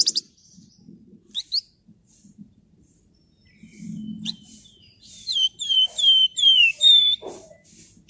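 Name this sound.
songbird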